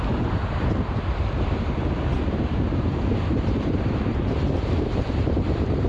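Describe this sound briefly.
Steady road and wind noise of a car driving at moderate speed, a low, even rush with wind on the microphone.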